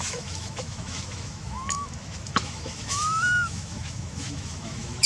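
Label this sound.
monkey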